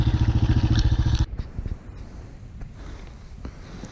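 Bombardier ATV engine idling with a fast, even putter, which cuts off abruptly about one and a half seconds in; after that only faint outdoor noise with a few small knocks.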